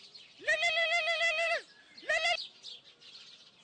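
Mobile phone ringtone: a warbling, pitched tone sounding in rings about a second long. One full ring is followed by a brief third ring that cuts off abruptly as the call is answered.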